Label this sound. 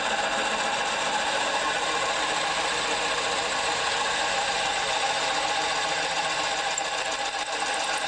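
drill press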